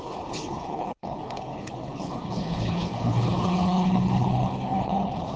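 A motor vehicle passing on the street, its engine hum swelling to a peak about three and a half seconds in and then easing off, over steady traffic noise. A few light clicks of handling near the start.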